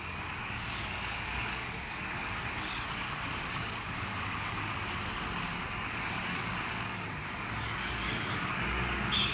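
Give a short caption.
City street traffic: a steady hum of passing vehicles, with short vehicle-horn toots several times.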